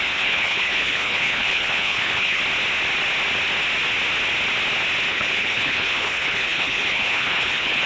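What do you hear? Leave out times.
Model airplane's engine and spinning propeller, with the rush of air, heard close up from a camera mounted on the plane's nose: a loud, steady hissing drone with a faint steady hum underneath that does not change through the flight.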